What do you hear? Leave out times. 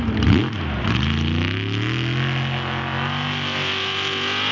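Mega truck engine revving hard, its pitch rising and falling over and over as the throttle is worked on and off.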